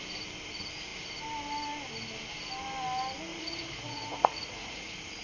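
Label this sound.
cricket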